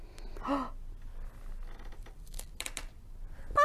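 A woman gasps about half a second in. A few faint clicks follow around the middle as a paper button is pulled off a felt board, and a short vocal exclamation comes near the end.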